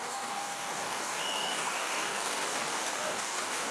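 Large congregation applauding steadily, swelling over the first second. A voice calls out briefly in the middle.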